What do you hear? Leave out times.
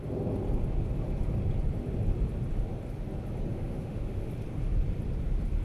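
Rolling thunder rumbling low over steady rain.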